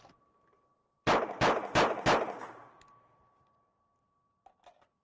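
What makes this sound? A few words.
gunfire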